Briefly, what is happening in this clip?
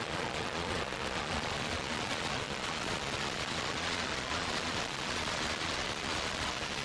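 Shallow rocky river rushing steadily over stones and small rapids.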